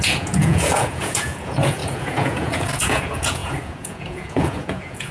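Close-up eating sounds: chewing and lip smacks as rice and chicken curry are eaten by hand, with a handful of short sharp clicks spread through.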